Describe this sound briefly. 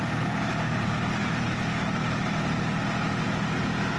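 Sonalika DI-50 RX tractor's diesel engine running steadily, heard from the driver's seat.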